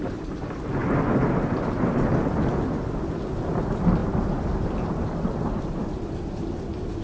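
Rolling thunder over steady rain: the rumble swells about half a second in and slowly fades away.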